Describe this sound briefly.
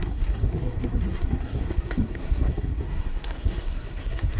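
Mountain bike riding down a dirt singletrack: a continuous rumble from the tyres on the trail, with frequent clicks and knocks as the bike rattles over bumps and roots.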